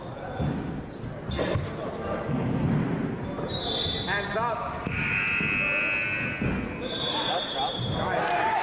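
Basketball being dribbled on a hardwood gym floor, with sneakers squeaking in several high bursts and players' voices echoing in the large hall.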